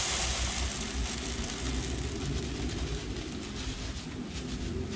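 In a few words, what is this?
pouring rice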